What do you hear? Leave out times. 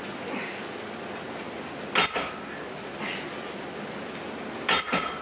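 Cable machine clanking with each rep of cable chest flies.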